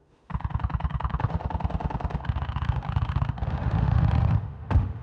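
Aerial fireworks in a starmine: a fast, dense string of pops and bangs starts suddenly under half a second in and grows louder, then one single loud boom near the end.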